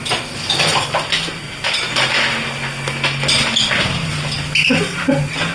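Grey parrot making a run of irregular sharp clicks, with a few short chirps about four and a half seconds in.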